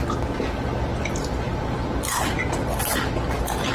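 Biting into a battered onion ring, with the loudest bite about two seconds in, then chewing with a few smaller mouth clicks.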